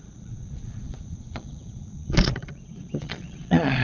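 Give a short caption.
A hooked spotted bass splashing and thrashing at the surface beside a boat as it is reeled in and landed.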